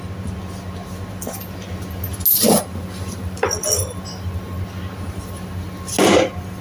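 Metal tools or parts clinking and clattering, with two louder clatters about two and five and a half seconds in and a few fainter clinks between.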